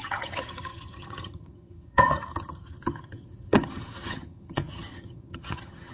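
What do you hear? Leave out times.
Espresso poured from a small glass into a travel thermos.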